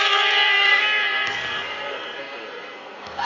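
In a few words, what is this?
game horn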